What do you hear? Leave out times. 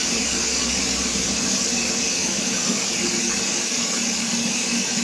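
Shires Rubberwell high-level toilet cistern refilling.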